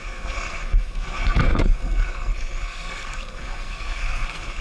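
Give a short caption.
A person wading through waist-deep muddy water, the water sloshing and splashing continuously with each stride, with irregular low thuds from the steps.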